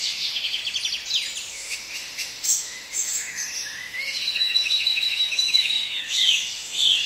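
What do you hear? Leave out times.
Songbird chorus: several small birds singing over each other in quick trills, chirps and repeated notes, with no break.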